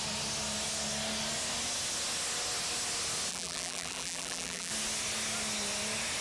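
Pulling tractor's diesel engine running flat out under full load as it drags a weighted sled, a loud steady drone with no let-up.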